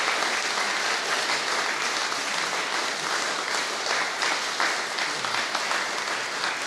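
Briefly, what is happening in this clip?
Audience applauding.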